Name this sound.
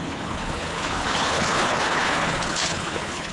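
waves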